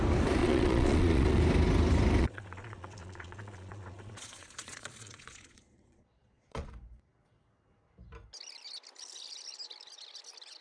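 Loud bus and street rumble that cuts off suddenly about two and a half seconds in; then soup being poured from a pot into a bowl, a single short knock, and finally birds chirping in high, wavering calls.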